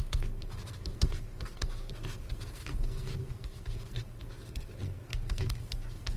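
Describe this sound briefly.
Stylus tapping and scratching on a tablet screen while words are handwritten: irregular light clicks over a steady low rumble.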